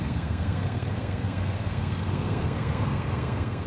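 Motorcycle engines running, a steady low rumble. About two and a half seconds in, one engine rises and falls in pitch, as if briefly revved or passing.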